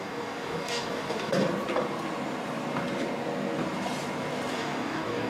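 Dell PowerEdge 2950 rack server running, its cooling fans giving a steady noise with a steady whine on top. A single knock about a second in, with lighter clicks around it.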